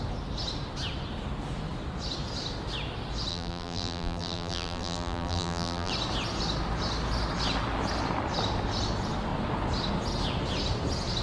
Kreuzberg, Berlin, Deutschland - Quiet life from above
A Saturday afternoon in Berlin-Kreuzberg